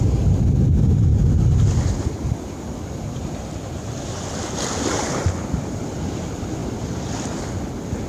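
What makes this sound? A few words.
wind and surf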